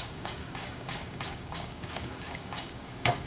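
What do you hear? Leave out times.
Plastic fork stirring a thick peach sauce in a frying pan, clicking and scraping against the pan.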